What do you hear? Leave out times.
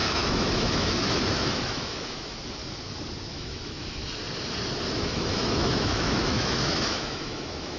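Ocean waves breaking and washing onto a shore.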